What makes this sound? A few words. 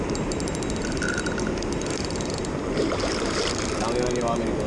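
fishing reel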